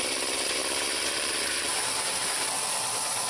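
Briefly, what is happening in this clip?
Stihl two-stroke chainsaw at high revs cutting through a short log section, its engine note sagging and recovering as the chain bites.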